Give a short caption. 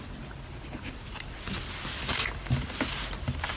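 Soft paper scrapes and rustles as a spiral-bound journaling Bible is shifted and smoothed on the table.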